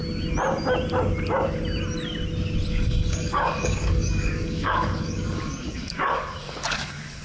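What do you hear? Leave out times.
A dog barking in short bouts, over a steady low hum and scattered sharp clicks.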